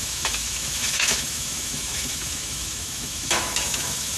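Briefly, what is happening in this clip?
Meat sizzling on a gas grill's grates, a steady hiss, broken now and then by sharp clicks and clacks of metal tongs against the grate as lamb chops are laid on.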